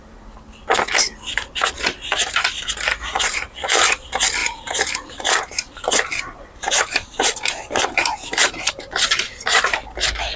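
Paper one-dollar bills being counted by hand: a quick, irregular run of soft, crisp flicks and rustles as each bill is peeled off the stack.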